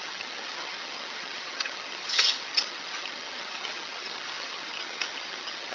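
Crunching of unripe banana eaten with its peel: a few faint crisp clicks, then two louder crunches about two seconds in, over a steady hiss.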